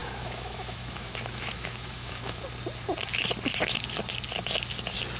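Short-haired Persian cat purring softly while its chin is scratched. About halfway through comes a run of quick small wet clicks as it licks and mouths the fingers, with one sharper click near the end.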